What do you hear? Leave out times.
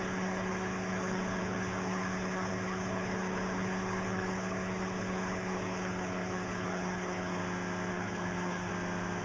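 Powered parachute's engine and propeller droning steadily in flight.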